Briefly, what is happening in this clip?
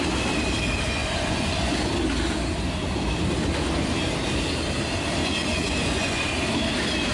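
Norfolk Southern freight train of autorack cars rolling past at speed, a steady rumble of wheels on the rails with a thin steady tone above it.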